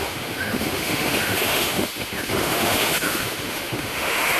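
Water rushing past a moving boat's hull with wind buffeting the microphone, and a few faint short chirps over it.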